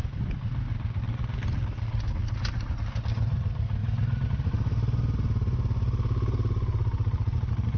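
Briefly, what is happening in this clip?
Motorcycle engine running steadily, with a few sharp knocks and rattles from the bike.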